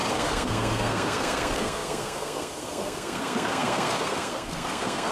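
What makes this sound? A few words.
ocean waves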